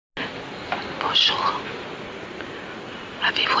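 Whispered speech over a low steady hiss, after a brief dropout at the very start: a short whisper about one and a half seconds in, then a woman starting to whisper 'Un message, s'il vous plaît' near the end.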